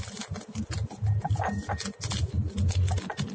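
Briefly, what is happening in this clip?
Instant coffee mix being poured from a paper sachet into a glass: a rapid, irregular patter of small ticks and crackles as the powder and the packet move.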